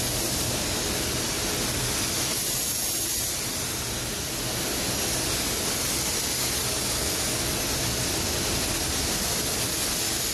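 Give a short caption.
Compressed-air gravity-feed paint spray gun hissing steadily as it atomises paint onto a car's bodywork.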